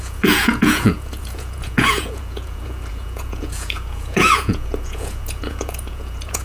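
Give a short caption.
A man coughs while chewing a mouthful of pizza.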